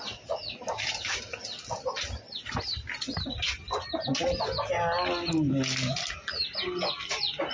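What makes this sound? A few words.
chicken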